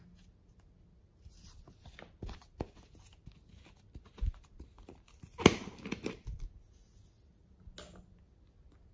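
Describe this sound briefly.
Hands handling glittery slime and small plastic pots and toys.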